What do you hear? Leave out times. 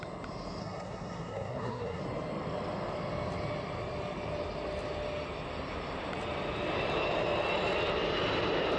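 Antonov An-124 Ruslan's four D-18T turbofan engines on landing approach.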